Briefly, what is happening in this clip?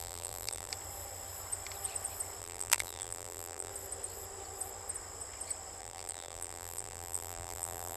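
Steady high-pitched insect trill over a grassland, with scattered short high ticks and a few brief falling bird chirps.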